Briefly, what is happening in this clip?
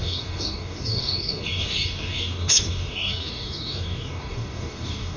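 House finch nestlings chirping in the nest: a busy run of quick chirps and chatter, with about nine loud, sharp clicks scattered through it.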